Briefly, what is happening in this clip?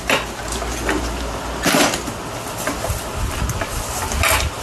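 A taped cardboard box being opened with scissors: tape cut, flaps pulled and bent back, and metal scissors knocking on a wooden chair seat. It comes as a string of sharp knocks and scrapes.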